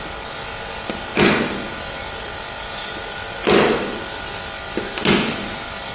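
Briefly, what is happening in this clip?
Utility knife blade cutting down into the notched ends of a stack of thin pine kumiko strips.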